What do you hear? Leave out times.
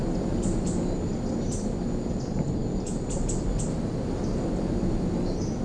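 Outdoor nature ambience: a steady low rumble under a thin, steady high tone and short high chirps of small birds.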